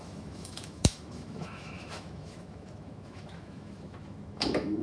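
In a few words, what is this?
extractor fan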